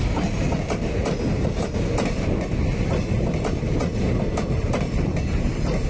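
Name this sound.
train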